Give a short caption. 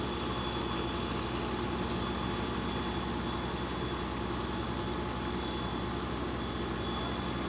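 Fire engine's motor and water pump running steadily to supply the hose streams, a constant heavy drone with a thin high whine over it.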